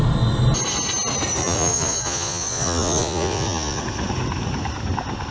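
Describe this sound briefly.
Su-25 attack jet's turbojet engines.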